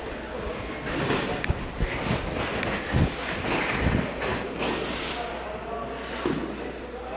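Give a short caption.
Ice hockey arena during a stoppage in play: faint distant voices over a noisy rink background, with scattered short knocks and clatter.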